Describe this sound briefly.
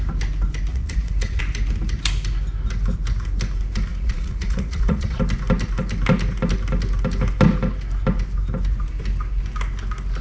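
Hand caulking gun being squeezed over and over, a dense run of light clicks and clacks from its trigger and plunger rod as it pushes polyurethane grout out of the tube into a grease gun's cylinder.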